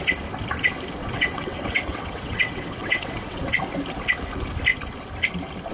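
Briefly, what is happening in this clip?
Meadow insects chirping.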